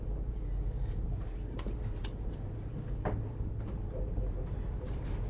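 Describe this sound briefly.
Steady low machinery hum of a fishing boat, with a few light clicks and knocks.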